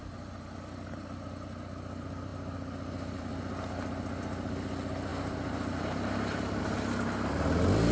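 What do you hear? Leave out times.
Toyota Land Cruiser 80-series engine running as the truck drives on a sandy track, growing slowly louder as it approaches.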